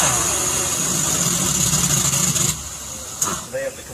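TorcUP Raptor 1000 non-impacting pneumatic torque wrench running on a Detroit Diesel engine's main bearing bolts: a loud air hiss with a steady motor hum beneath starts suddenly and runs for nearly three seconds, then cuts off. A brief second hiss follows about a second later.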